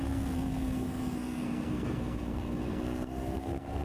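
Kawasaki Ninja 300 parallel-twin engine running through an Akrapovic slip-on exhaust with its noise-killer baffle removed, heard from the rider's seat while cruising. The engine note dips briefly just after the start, holds steady, and then climbs slowly toward the end, with wind rumble underneath.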